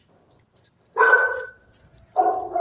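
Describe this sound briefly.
Dog barking repeatedly in runs of quick barks.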